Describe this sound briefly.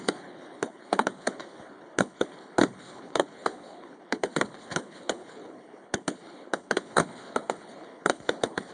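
Fireworks display.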